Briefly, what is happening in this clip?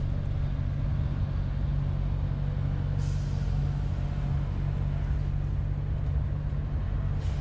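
Cab interior of a MAN TGX 18.470 truck driving slowly, its 12.4-litre straight-six diesel running with a steady low drone, with a few brief hisses along the way.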